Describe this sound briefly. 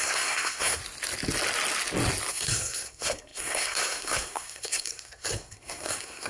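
Glossy slime packed with foam beads and clay squeezed and kneaded by hand: irregular wet squelching and crackling.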